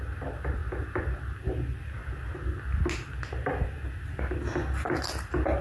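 Cooking oil being poured slowly from a plastic jerrycan into its screw cap to measure it, heard as faint, scattered small clicks and taps of plastic.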